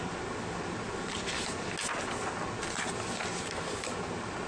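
Paper sheets being handled and turned over: a few short rustles and taps scattered over a steady background hiss.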